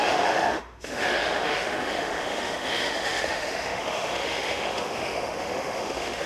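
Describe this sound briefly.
Expanding foam spraying from an aerosol can through its straw nozzle in a steady hiss.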